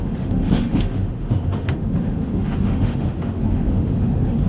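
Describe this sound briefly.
Narrow-gauge train running along the track: a steady low rumble of wheels on rails, with scattered clicks and knocks.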